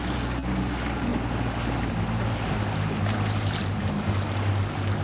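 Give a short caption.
Wind on the microphone and water washing past, heard from a boat at sea, with a low steady hum underneath.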